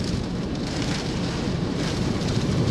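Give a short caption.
Hurricane eyewall wind and heavy wind-driven rain, heard from inside a vehicle: a loud, steady rush that swells in gusts.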